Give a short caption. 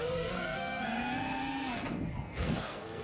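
FPV freestyle quadcopter's brushless motors (T-Motor F40 Pro 2400 kV) and props whining, the pitch swooping up and down with the throttle through flips and dives, over a rumble of wind on the onboard camera.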